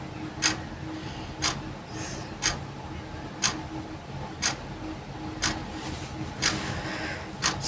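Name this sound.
clock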